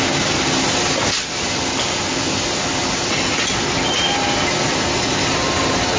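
Extrusion blow moulding machine with its manipulator running: a steady machine noise, with a short loud hiss of air about a second in and a few faint clicks later on.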